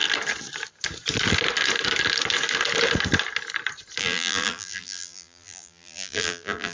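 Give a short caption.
A spatula stirring and scraping around a plastic mixing bowl.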